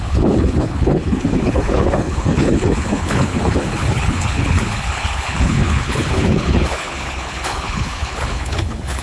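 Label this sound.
wind noise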